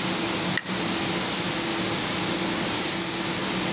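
Large-kernel Retumbo rifle powder poured from a plastic cup into a 3D-printed funnel and down into a brass rifle case: a soft sandy hiss of kernels sliding and trickling, over a steady background hum and hiss. A sharp click comes a little under a second in.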